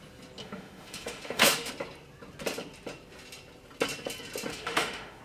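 Round steel cooking grate of a Santa Maria grill attachment being lowered on its crank: a series of metal clanks and rattles, the loudest about one and a half seconds in, with a short metallic ring around four seconds in.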